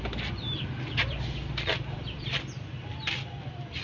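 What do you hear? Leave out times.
Outdoor ambience.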